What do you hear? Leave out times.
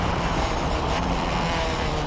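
Formula race car engine at racing speed, heard from on board, its pitch rising and falling through the gears. Two clusters of quick rev changes come about a quarter and about half way through, as the car downshifts for corners. Wind and road noise run underneath.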